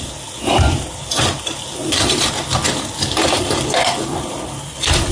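Metal kitchen tongs giving a few faint, scattered clicks and taps while picking up sauce-coated chicken wings spilled on an enamel electric stovetop.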